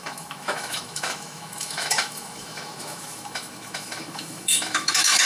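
Forks and a knife clinking and scraping on glass dinner plates. Light scattered taps run throughout, with a louder burst of clatter near the end.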